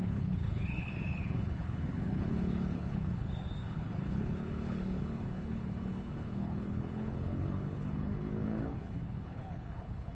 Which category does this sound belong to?
Soundscapes > Urban